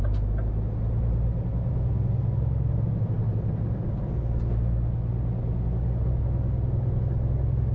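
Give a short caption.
Scania P410 truck's diesel engine running under way, a steady low drone with road noise, heard from inside the cab.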